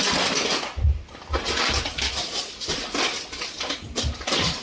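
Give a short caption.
Plastic grocery bags and packaging rustling and crinkling as groceries are handled, in a string of irregular crackles with a few soft knocks.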